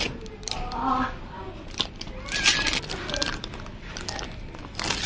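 Small clear plastic accessory bags crinkling and rustling as they are handled, in a few short spells.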